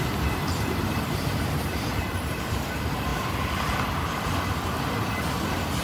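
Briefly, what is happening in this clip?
Autorack freight cars rolling slowly over the rails: a steady low rumble of steel wheels and cars.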